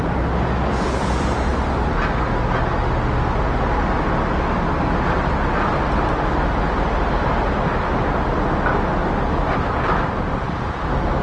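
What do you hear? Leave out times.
Airbus A380 airliner on approach to land, passing nearly overhead, its four jet engines heard as a steady low rumble of jet noise.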